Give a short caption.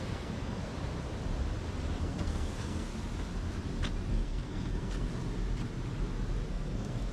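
Steady rumbling noise of wind and sea surf.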